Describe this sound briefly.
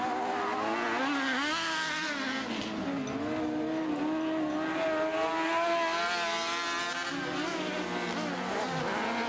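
Engines of several single-seater autocross buggies revving up and easing off as they race round a dirt track. Their pitch keeps rising and falling, with more than one engine heard at once.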